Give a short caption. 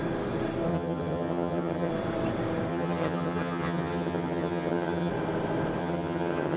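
Cabin noise inside an MRAP armored vehicle under way.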